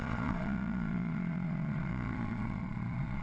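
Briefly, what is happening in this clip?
Ducati 1098S's 1099 cc L-twin engine heard on board, under hard riding.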